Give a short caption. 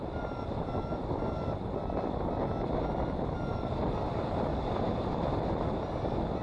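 Wind rushing over the camera microphone in flight.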